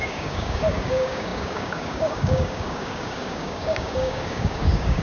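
A bird's repeated two-note call, a short higher note followed by a longer lower one, about every one and a half seconds, with a few brief low rumbles in between.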